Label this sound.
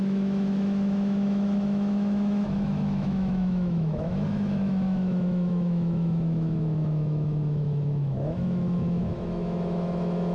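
race car engine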